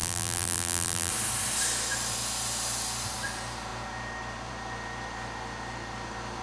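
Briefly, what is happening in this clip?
Tormach 440 CNC mill cutting hardened S7 tool steel with a 1/8-inch end mill at 1500 RPM, under a steady hiss from the chip-clearing nozzle blowing on the cut, over a low machine hum.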